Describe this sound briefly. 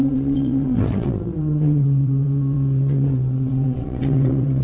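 Garbage truck engine idling steadily, heard at the rear-loader hopper, with repeated knocks and thuds of trash bags and carts hitting the hopper.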